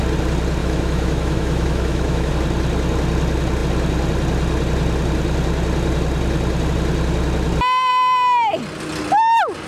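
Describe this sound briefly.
Steady low drone of truck engines under load as a dump truck tows a pickup out of a snowbank on a chain.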